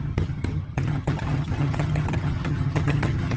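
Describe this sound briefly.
Fireworks display in its closing barrage: many aerial shell bursts and crackling reports in quick succession over a continuous low rumble.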